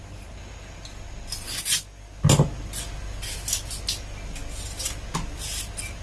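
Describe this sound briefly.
Kitchen knife cutting chayote in the hand over a cutting board: faint scattered cutting and scraping strokes.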